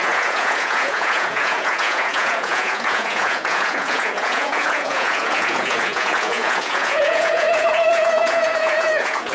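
Crowd of guests applauding steadily. Near the end a single held note sounds over the clapping for about two seconds.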